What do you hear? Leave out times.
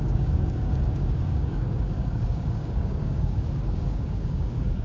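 A car driving on a rain-wet road, heard from inside the cabin: a steady low rumble of engine and tyres.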